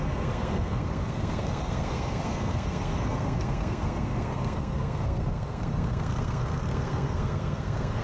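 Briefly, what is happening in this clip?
Motorcycle on the move: its engine running steadily under heavy wind buffeting on the helmet camera's microphone.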